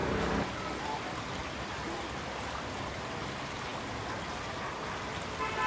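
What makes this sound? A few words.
vehicle horn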